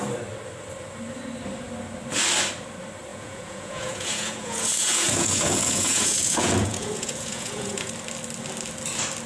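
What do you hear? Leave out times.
Batbout pan bread being handled on a dry, flat griddle pan: a few soft taps.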